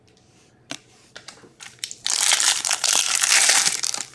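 Foil trading card pack being torn open and crinkled by hand: a few small crackles, then loud crinkling of the wrapper for about two seconds, starting about two seconds in.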